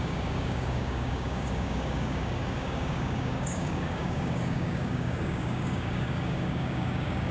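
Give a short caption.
Diesel engines of a Liebherr R9350 mining excavator and a Komatsu 730E haul truck running in a steady low drone.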